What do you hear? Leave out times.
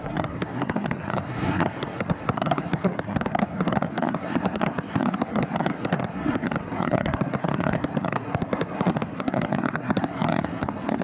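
Aerial fireworks shells bursting in a dense, unbroken barrage of bangs and crackling, loud and steady throughout.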